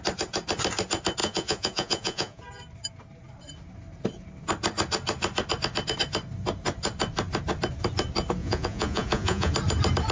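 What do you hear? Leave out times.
A goldsmith's hand tools working a 24K gold ring, metal on metal.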